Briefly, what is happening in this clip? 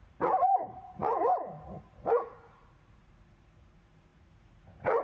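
A dog barking.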